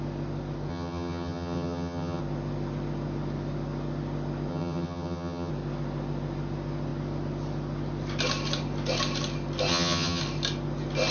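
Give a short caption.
Sewing machine stitching through fabric in short stop-start runs.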